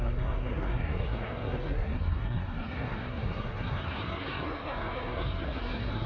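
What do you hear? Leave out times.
The twin jet engines of a Boeing 767-300 airliner passing low overhead on landing approach: a loud, steady jet noise with a high whine that slowly drops in pitch as the plane goes over, the tone sweeping and shifting throughout.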